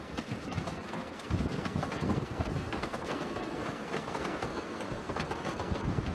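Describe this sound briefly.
Narrow-gauge steam saddle-tank locomotive and its coaches passing close by: a steady rumble with the clickety-clack of wheels over rail joints.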